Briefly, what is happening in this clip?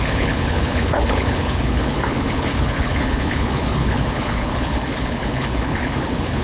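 Flour-coated chicken pieces frying in hot oil in a wok, a steady sizzle as the pieces turn golden, stirred with a spatula that knocks sharply against the pan a couple of times.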